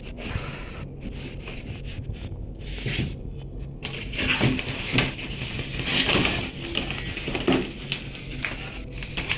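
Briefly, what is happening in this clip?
A paper towel and a cardboard doughnut box being handled: irregular rustling and scraping.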